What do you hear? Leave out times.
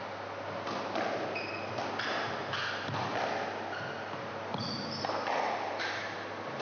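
Squash rally: the ball smacks off rackets and walls in irregular sharp knocks, with short high squeaks of court shoes on the wooden floor.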